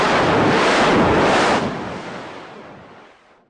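Loud, harsh wall of digitally distorted noise from a heavily effected audio edit. It holds full level for about two seconds, then fades steadily and cuts off at the end.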